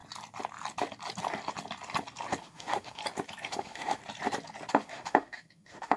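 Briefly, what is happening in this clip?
A dog eating soft cooked chicken and rice from a bowl: continuous, irregular wet smacking, lapping and chewing, with many quick clicks and knocks as its mouth works against the food and bowl.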